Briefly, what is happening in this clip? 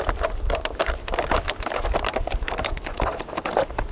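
A foil-lined food pouch crinkling as it is handled and squeezed in gloved hands: a dense run of quick, irregular crackles.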